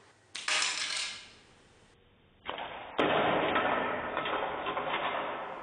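Homemade rubber-band-powered Lego gun firing: a sharp snap about half a second in. About two and a half seconds in comes a second sharp click, followed by a long, fading rush of noise as the Lego projectile skids across the tile floor.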